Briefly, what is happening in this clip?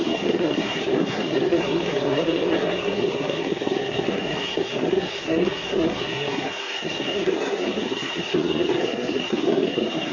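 Electric hand mixer running steadily, its twin beaters whipping egg whites in a plastic bowl, with a steady motor hum and a high whine. This is the meringue being beaten to a fluffy foam.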